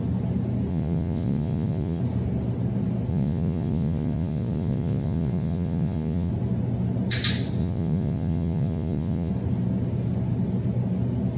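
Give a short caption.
Steady low hum with several fixed pitches.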